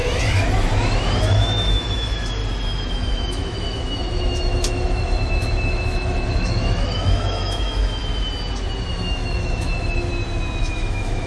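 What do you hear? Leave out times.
WDP4D diesel-electric locomotive's EMD 16-710 two-stroke V16 diesel engine being cranked and started.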